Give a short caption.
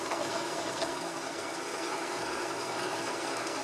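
South Bend metal lathe running steadily, its spindle and gear train whirring, while a knurling wheel is rolled into a spinning metal shaft.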